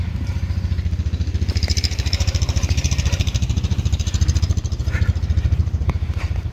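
Four-wheeler (ATV) engine idling with a steady, fast low pulsing, with a brief hiss about one and a half seconds in.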